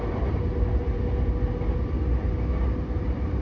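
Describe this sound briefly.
JR East E233 series 7000 electric commuter train running between stations, heard from inside the car: a steady rumble of wheels and running gear on the rails.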